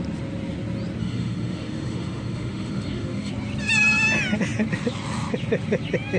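A young cat gives one long, loud meow about three and a half seconds in. A string of short, sharp sounds and a briefer meow follow near the end.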